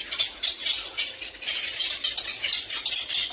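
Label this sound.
bird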